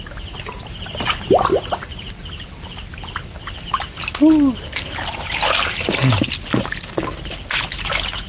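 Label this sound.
water splash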